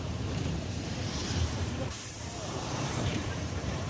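Steady rumble of road and wind noise from a moving vehicle, easing briefly about two seconds in.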